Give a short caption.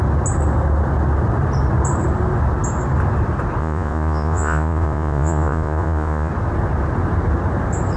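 Outdoor night ambience: a steady low rumble of background noise.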